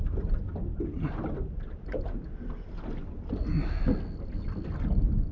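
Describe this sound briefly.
Choppy water slapping and splashing against the hull of a small aluminium boat, with a steady low rumble of wind and water underneath and scattered short knocks.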